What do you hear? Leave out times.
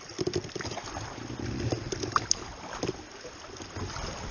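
Kayak moving through shallow, choppy river water: water rushing and splashing against the hull, with paddle strokes and wind on the microphone.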